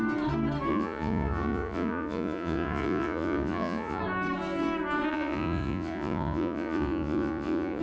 neoscenes: Garrisons memorial mariachi band
CO, USA, 21 January 2012